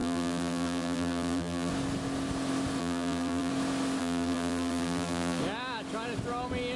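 Suzuki outboard motor running steadily at planing speed, with wind and rushing water. About five and a half seconds in, the engine sound thins and a person starts talking.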